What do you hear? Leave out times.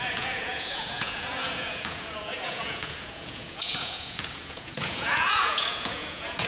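Basketball bouncing on a hardwood gym floor, repeated knocks through the play, with players' voices calling out, echoing in a large hall.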